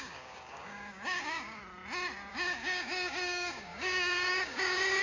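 HPI Savage XL nitro RC monster truck's engine revving in repeated short bursts: the pitch jumps up to the same high note and falls back each time the throttle is let off. Its three-speed transmission is stuck in one gear, so the revs climb to the same top note without any shift.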